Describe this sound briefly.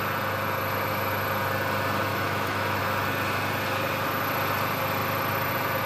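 SBC-480 Altai cant-making machine's saw shafts, stacked with circular saw blades and driven by electric motors through belts and cardan shafts, spinning free with no log in the cut. The sound is a steady machine hum with a clear held tone over it and no change in load.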